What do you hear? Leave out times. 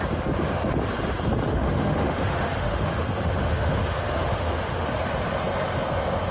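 Caterpillar D6R2 crawler bulldozer's diesel engine running steadily under load as it pushes dirt, with occasional sharp clanks and knocks.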